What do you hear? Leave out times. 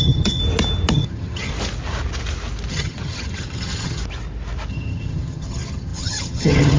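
A metal tent peg being hammered into the ground.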